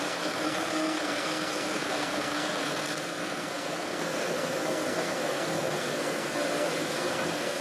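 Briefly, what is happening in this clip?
Batter and breading machine running steadily: continuous conveyor and motor noise with a low hum.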